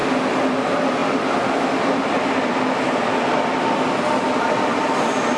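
Heavy rain falling on the arched glass roof of a station platform hall: a loud, steady hiss, with a low steady hum underneath.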